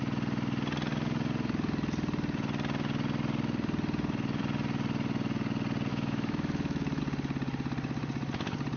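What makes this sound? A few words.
motor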